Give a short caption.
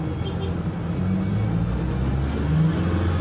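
A car running through floodwater in heavy rain: a steady low engine rumble under a rushing hiss of water and rain.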